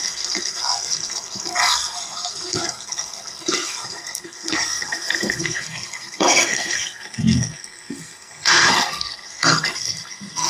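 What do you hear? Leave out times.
Chicken curry sizzling and bubbling in a steel kadai, a steady hiss.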